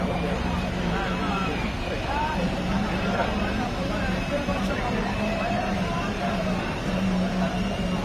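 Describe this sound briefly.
A steady low engine hum with a thin high whine that slowly rises in pitch, over a background of many people talking.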